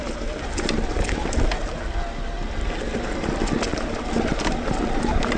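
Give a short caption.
Mountain bike riding over a rough dirt trail: steady tyre and wind rumble, with frequent sharp clicks and rattles from the bike.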